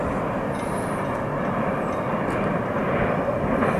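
Intermodal freight train rolling away on the track, a steady rumble of wheels on rail, with faint brief high squeaks about a second in and near the end.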